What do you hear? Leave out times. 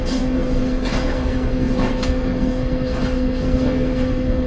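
Kitchen sounds over a steady electrical hum: a few faint clinks of utensils.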